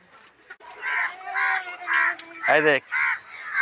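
A bird calling over and over, in short calls about two a second, with one spoken word about three seconds in.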